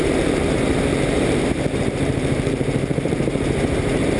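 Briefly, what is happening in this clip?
Helicopter in flight heard from on board: steady engine and rotor noise.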